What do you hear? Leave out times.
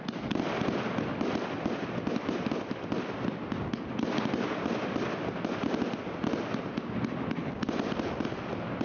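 Fireworks display firing: rapid, continuous bangs and crackling from shells and rising comets.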